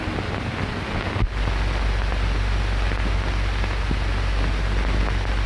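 Surface noise of an old optical film soundtrack with no dialogue: steady hiss with scattered crackles and a low hum. About one and a half seconds in there is a brief dropout and a click, and the hum is louder after it.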